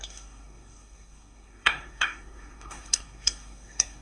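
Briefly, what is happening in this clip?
Spoons clinking and scraping against a stainless steel bowl and glass dishes while ingredients are served out.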